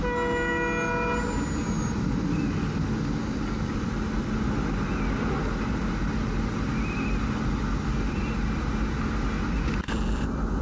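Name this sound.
diesel locomotive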